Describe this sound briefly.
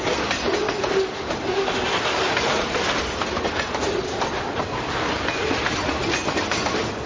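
Loaded freight train of hopper cars carrying stone rolling past close by. Its steel wheels rumble and clatter steadily over the rail.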